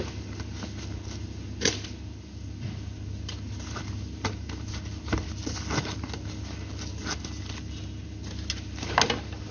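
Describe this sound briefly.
Restaurant kitchen work sounds.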